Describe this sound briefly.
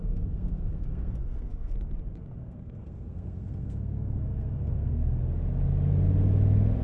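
A 6.5 L Detroit turbo diesel V8 running through a muffler-less four-inch exhaust, heard from inside the cab while the truck accelerates. The engine note climbs in pitch and drops back at each upshift, several times over.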